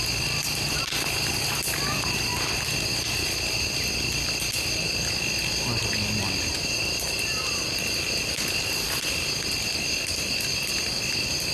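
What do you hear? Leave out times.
Wood campfire crackling, with sharp pops scattered through.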